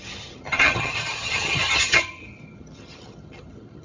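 Aluminium truss tubing being handled, clinking and scraping against metal for about a second and a half and ending in a sharp knock.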